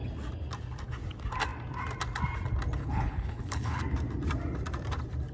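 Plastic treat-dispensing puzzle toy clicking and knocking irregularly as a dog noses and paws at it to work treats out, over a steady low rumble.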